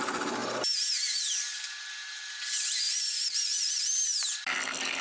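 Power drills boring into wood. First a drill press grinds through a board, then a high-pitched drill motor whine rises and falls in pitch several times, and near the end there is another short burst of drilling.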